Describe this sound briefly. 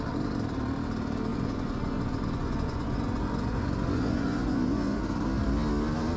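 Dirt bike engine running continuously while being ridden along a trail.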